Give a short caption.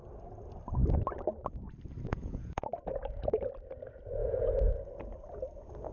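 Muffled underwater water noise heard through a submerged action camera's waterproof housing: a low rumble with surges of gurgling and irregular knocks as the camera moves through shallow sea water.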